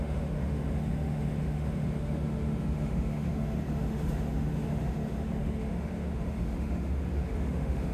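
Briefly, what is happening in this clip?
Scania L94UB single-deck bus heard from on board while driving, its diesel engine giving a steady low drone over continuous road noise.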